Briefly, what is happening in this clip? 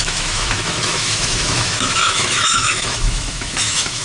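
Spice paste and potatoes sizzling in a stainless steel kadai as a steel spatula stirs and scrapes through them, with a few sharp clinks of metal on metal. The masala is being fried down and stirred without stopping so the cashew-thickened paste doesn't catch on the bottom.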